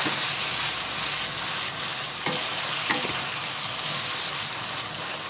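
Rice vermicelli with seafood and greens sizzling as it is stir-fried in a wok, tossed with a wooden spatula; the spatula knocks against the pan twice about two and a half seconds in.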